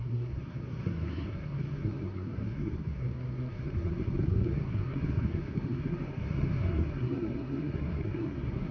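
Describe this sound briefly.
Diesel engine of a Hino FM truck loaded with marble pulling slowly over a rough mountain track, its pitch rising and falling with the throttle.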